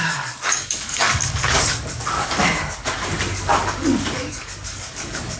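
Dexter heifer eating hay from a feeder, with rustling and crunching throughout. A low, closed-mouth moo begins about half a second in and lasts about two seconds.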